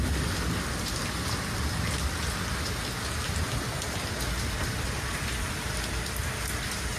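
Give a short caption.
Steady rain falling.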